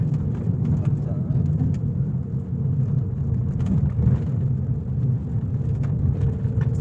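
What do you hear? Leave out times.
Steady low rumble of a moving vehicle's engine and road noise, heard from inside the vehicle as it drives along.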